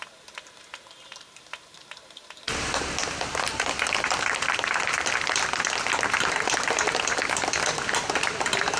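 Audience applauding: many hands clapping in a dense patter that starts suddenly about three seconds in, after a few faint scattered taps.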